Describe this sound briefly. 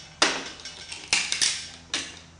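Hand-forged meat cleaver chopping repeatedly into a wooden block resting on an anvil.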